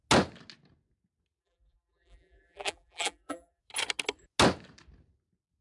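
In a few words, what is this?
rifle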